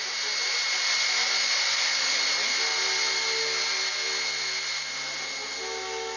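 Electric drill running at steady speed with a high motor whine, spinning wooden discs while sandpaper rasps against them to sand them round.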